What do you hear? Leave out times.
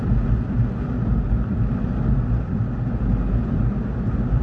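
Heavy rain with big drops beating on a car's roof and windshield, heard from inside the cabin as a steady, dense noise with a deep rumble underneath.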